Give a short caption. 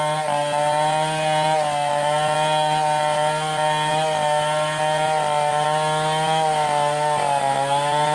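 Stihl chainsaw running at high revs, cutting coconut wood.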